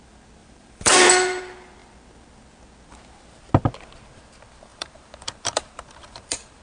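A single shot from a Benjamin Bulldog .357 big-bore PCP air rifle about a second in, and the steel gong target ringing at the hit, the ring dying away over about a second. Two knocks follow a couple of seconds later, then several light clicks.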